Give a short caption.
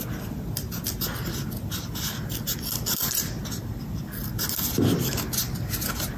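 Scissors snipping through a sheet of craft foam: a run of faint, crisp snips.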